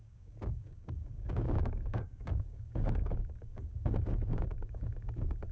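Wind buffeting an action camera's microphone on an open kayak: a heavy, steady rumble with irregular knocks and thumps throughout.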